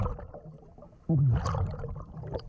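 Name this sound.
water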